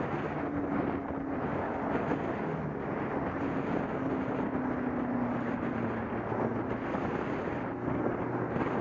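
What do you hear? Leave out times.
Wind rushing over a motorcycle rider's helmet-mounted microphone, with the bike's engine underneath, at about 80 km/h and played at quarter speed. The noise is a deep, smeared rush, and faint drawn-out engine tones slowly sink in pitch.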